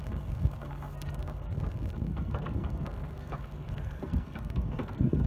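Mini excavator's diesel engine running with a steady low hum, under an irregular crackling patter.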